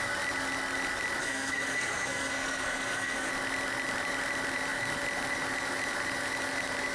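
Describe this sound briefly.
Hankook Hanturn 95M CNC live-milling lathe running.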